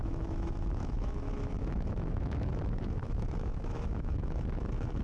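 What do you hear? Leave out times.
Mercury 150 outboard on a rigid inflatable boat running at high speed, its engine note creeping slowly upward, under a heavy rush of wind and spray.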